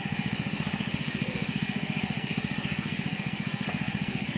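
A small engine running steadily at an even speed, with a fast, regular chugging pulse.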